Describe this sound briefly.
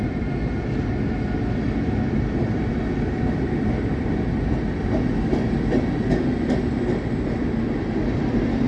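Passenger coaches of a departing locomotive-hauled train rolling slowly past: a steady rumble of wheels on rails under a station hall.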